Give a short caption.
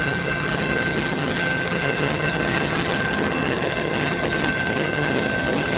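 Double-stack intermodal well cars of a freight train rolling steadily past, their wheels clattering over the rail joints. A steady high-pitched tone runs over the rolling noise.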